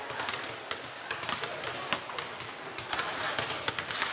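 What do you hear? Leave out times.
A basketball bouncing and dribbling on a hardwood gym floor, many short irregular knocks, over a murmur of voices in an echoing gym.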